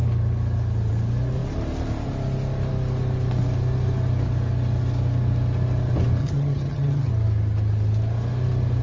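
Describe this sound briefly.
Small off-road vehicle's engine running steadily at low speed.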